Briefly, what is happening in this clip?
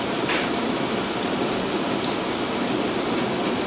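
Dishwasher running a wash cycle: a steady rush of water spraying inside the tub.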